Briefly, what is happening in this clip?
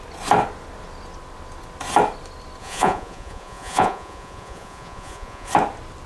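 Santoku knife slicing garlic cloves on a wooden cutting board.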